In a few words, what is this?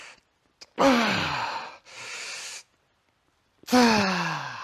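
breathing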